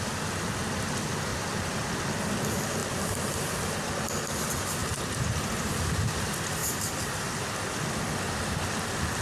Soundscapes > Nature
Rivier Maas Zachtwater (softwater) River Meuse sample
Recorded during our art residency at the river Meuse at Borgharen Maastricht. We used a Zoom R4 multitrack recorder with use of just the internal microphone. Thank you for listening!